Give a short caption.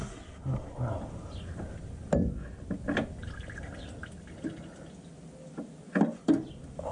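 Hand work under a truck: scattered light clicks and taps of tools and parts.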